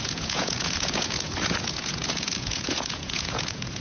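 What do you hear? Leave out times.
Dense, irregular crackling and crunching in dry pine-forest litter and undergrowth where a ground fire is burning.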